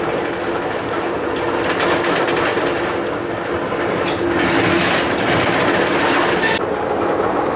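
Passenger train running at speed, heard from inside the car by the window: a steady rumble and rush of wheels on rails, with many short clicks and rattles. It swells to a louder rush about four and a half seconds in.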